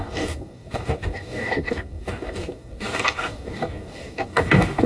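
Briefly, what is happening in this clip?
Scattered knocks, clicks and rubbing, as of gear being handled and set down.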